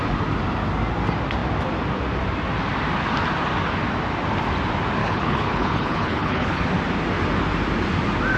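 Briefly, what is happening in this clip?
Steady outdoor city ambience: an even background hum of distant road traffic.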